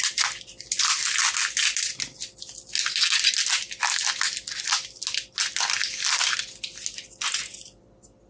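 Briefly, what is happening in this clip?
Foil Pokémon booster pack wrapper crinkling and tearing as it is opened by hand. Light crinkles come first.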